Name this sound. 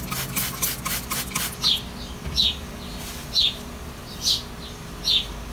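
bird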